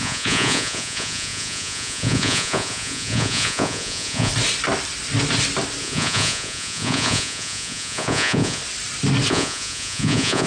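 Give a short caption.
A knife cutting eggplant into cubes on a plastic cutting board.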